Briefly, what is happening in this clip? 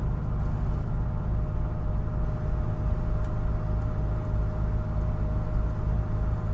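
Car heard from inside the cabin at highway speed.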